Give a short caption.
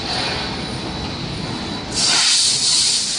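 CNC fiber laser tube cutting machine (3000 W) working on steel tube: a rough mechanical rumble.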